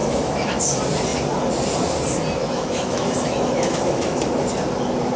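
MTR Kwun Tong Line C-train running through a tunnel, heard from inside the car: a loud, steady rumble of wheels on rail with a steady hum underneath. Scattered sharp clicks come in the middle.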